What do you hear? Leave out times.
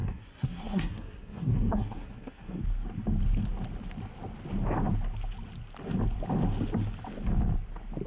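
Stand-up paddle strokes dipping into and pulling through the water, with irregular splashes and water lapping against the paddleboard.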